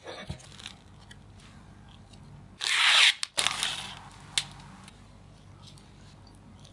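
Foil snack packet crinkling loudly for under a second, then rustling again briefly as a wafer roll is handled in it. The rest is faint handling sounds, with one sharp click.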